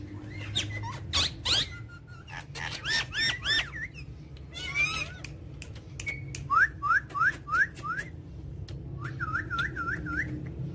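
Rose-ringed (ringneck) parakeets calling: short, sharp whistle-like notes, some in quick runs of five rising notes, with scattered clicks between.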